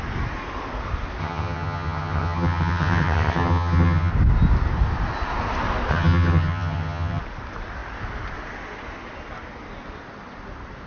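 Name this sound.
wind noise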